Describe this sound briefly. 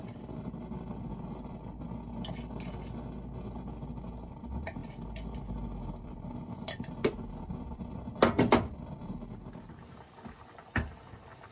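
Sea bream heads boiling in a stainless saucepan on a stove.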